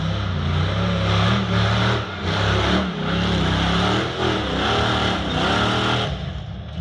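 Off-road tube-frame buggy's engine revving under load, its pitch rising and falling repeatedly as the throttle is worked, then easing off about five and a half seconds in.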